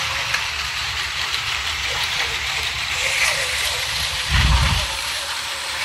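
Motorised LEGO train running on plastic track: a faint, steady whir from the battery-powered locomotive and its wheels rolling. A brief low thump about four and a half seconds in.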